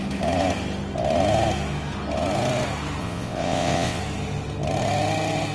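A chainsaw revving in five short bursts, roughly a second apart, the last one the longest, over a low steady drone.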